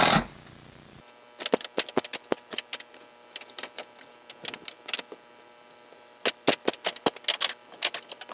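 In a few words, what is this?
power drill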